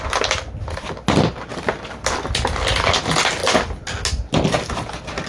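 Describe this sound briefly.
Plastic action-figure packaging crinkling and crackling in irregular bursts as the figure and its accessories are unpacked.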